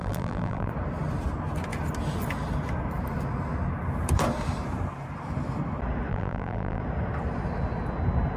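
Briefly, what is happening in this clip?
Plastic wiring plugs being handled and unplugged by hand.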